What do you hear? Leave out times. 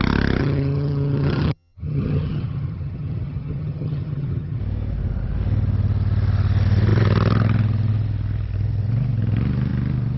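Motorcycle engine running while riding, its pitch shifting with the throttle, over a steady rushing noise.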